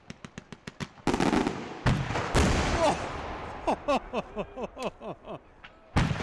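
Large aerial firework shells bursting: a fast run of sharp cracks, then four heavy booms, with people's voices calling out in between.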